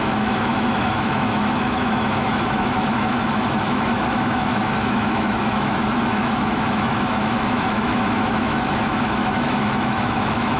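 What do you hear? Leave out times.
Steady in-flight noise inside an F-16 fighter's cockpit: the jet engine and the air rushing over the canopy make a continuous, even drone with a strong low hum and a few faint steady tones above it.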